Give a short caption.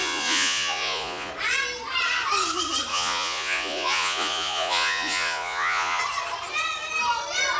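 A roomful of young children talking and calling out over one another, many high voices overlapping without a break.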